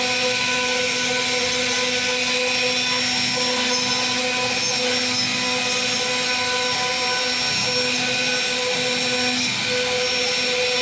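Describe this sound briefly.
CNC wood router running, its spindle giving a steady whine as the bit carves a wooden relief panel.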